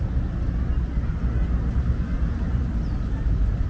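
Steady low rumble of outdoor urban background noise, with no distinct events.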